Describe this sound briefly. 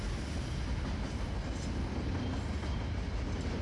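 Long, heavy freight train rolling past on a climbing grade: a steady, loud low rumble, with scattered clicks and short high squeals from the wheels.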